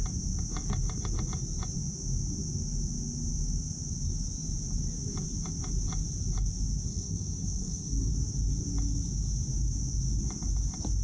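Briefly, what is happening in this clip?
Steady, high-pitched chorus of insects, crickets or katydids, over a low rumble of wind and water on the microphone, with several short runs of rapid ticking.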